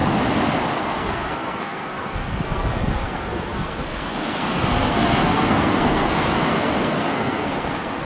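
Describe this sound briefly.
Small sea waves breaking and washing up a pebble beach.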